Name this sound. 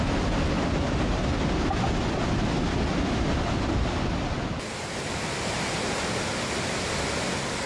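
ambient noise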